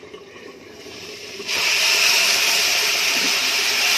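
Hot oil in an iron kadai bubbling faintly, then a wet spice paste of yogurt, ginger-garlic and tomato drops in about one and a half seconds in, and the oil bursts into a loud, steady sizzle.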